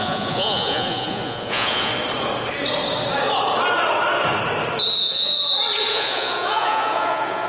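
Basketball game in a gym: a ball bouncing on the hardwood court and players calling out, echoing in the hall.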